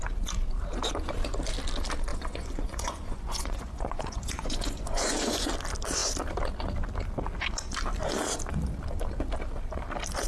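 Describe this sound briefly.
Close-miked eating sounds: noodles slurped and chewed with wet mouth smacks, and crunchy bites, in irregular bursts over a steady low hum.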